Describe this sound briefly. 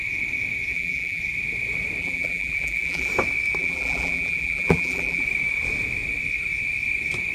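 A steady, unbroken high-pitched insect trill.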